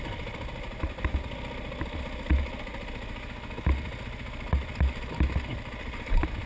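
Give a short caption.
Dirt bike engine running at low revs, heard from a helmet-mounted camera, with frequent sharp knocks and thumps as the bike and rider jolt over a rutted dirt trail.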